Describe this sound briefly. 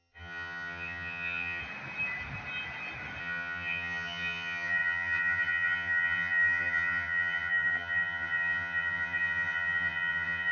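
Railroad crossing warning bells ringing steadily: a fainter bell first.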